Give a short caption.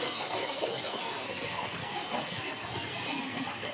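Steady rush of flowing river water, with a faint high steady whine above it.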